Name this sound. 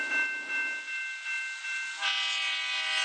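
train horn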